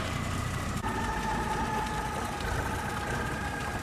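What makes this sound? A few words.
barge engine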